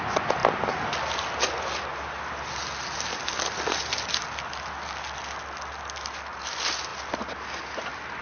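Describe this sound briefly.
Dry leaf litter and twigs on a forest floor rustling and crackling under footsteps and handling, in irregular bursts separated by quieter stretches.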